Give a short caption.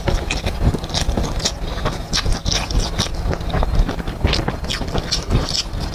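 Close-miked crunching and chewing of a crispy deep-fried chicken wing stuffed with rice, with a few louder crunchy bites among the steady chewing clicks.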